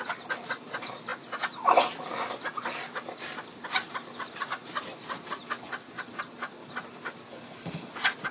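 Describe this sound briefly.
Hen clucking over and over in short, quick clucks while guarding her chicks.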